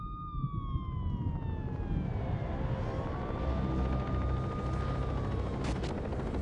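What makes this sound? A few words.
helicopter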